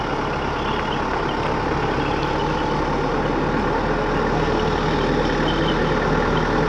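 Engine of an open off-road jeep running at a crawl at walking pace, a steady low hum that grows slightly louder as the vehicle approaches.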